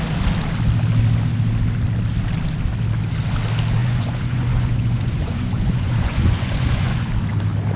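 Steady low engine drone that holds one pitch.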